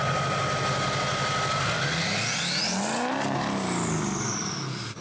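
Chevrolet Silverado pickup's diesel engine revved once, its turbo whistling. A high steady whistle at idle climbs as the engine revs about two seconds in, then winds down in a long falling whine.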